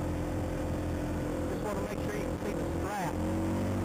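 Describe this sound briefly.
ATV engine running loud and very close while being ridden, its pitch rising and falling with the throttle.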